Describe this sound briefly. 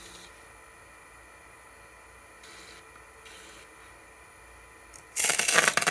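Pencil point scratching against a wood blank spinning on a lathe: a series of short scratches, one for each ring line marked.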